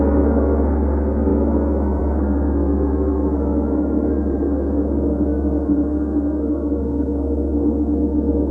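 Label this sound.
gong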